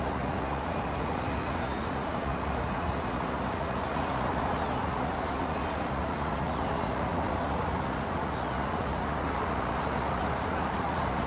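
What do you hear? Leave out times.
Steady outdoor rail-yard and city background: a low rumble under a broad hiss of distant traffic and machinery, with faint bird chirps now and then.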